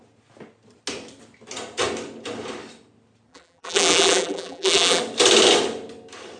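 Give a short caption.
Metallic ratcheting and rattling as a nut and bolt are worked on the hinge of a steel nest box's perch bar.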